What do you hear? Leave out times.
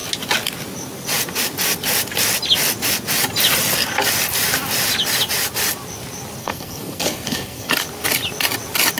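A hand scraping and digging through damp, crumbly soil: irregular quick scratches and crumbling clicks.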